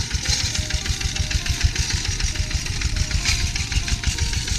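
Two-wheel walking tractor's engine chugging steadily as it pulls an implement through a rice paddy.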